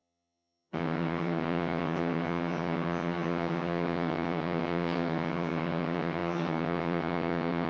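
MBTA Blue Line 700-series subway train standing at an underground platform with its doors open: a steady electrical hum over a constant rushing noise from the train's equipment, cutting in abruptly about half a second in.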